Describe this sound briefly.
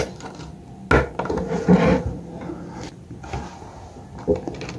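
Plastic Lego bricks being handled and pressed together.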